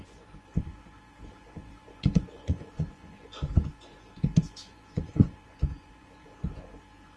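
Computer keyboard being typed on slowly, one key at a time: irregular dull keystroke thumps, one to three a second, over a faint steady electrical hum.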